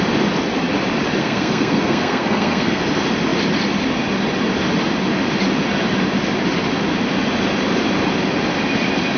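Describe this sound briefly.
Empty coal cars of a freight train rolling past, a steady noise of steel wheels running on the rails.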